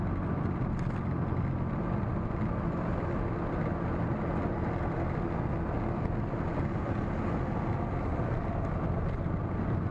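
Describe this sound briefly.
A car's engine and tyre noise while driving in highway traffic, heard from inside the cabin. It is steady.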